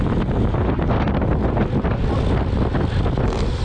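Wind buffeting a bike-mounted camera's microphone while riding a road bike at racing speed, a loud, steady rumbling rush.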